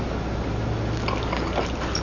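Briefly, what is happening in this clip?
A person biting into and chewing a slice of baked potato pizza, with soft mouth clicks and smacks scattered through the chewing.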